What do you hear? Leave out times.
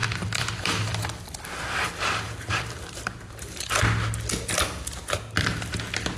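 Slime, foam-bead slime and clay being squished and mixed by hand: irregular wet crackles, pops and clicks.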